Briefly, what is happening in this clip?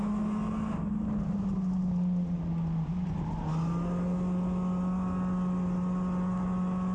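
Four-cylinder race car engine heard from inside the cockpit, running hard at high revs.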